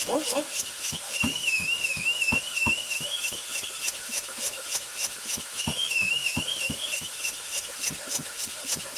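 Cordless drill cranking an old Clinton small engine by its flywheel nut: the drill's motor whine wavers as it strains, over the engine's even chuffing through compression about five times a second. The engine has a leaking head gasket and does not catch.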